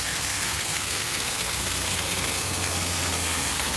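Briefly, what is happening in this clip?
Fountain jets splashing into a rough stone basin, making a steady rush of falling water.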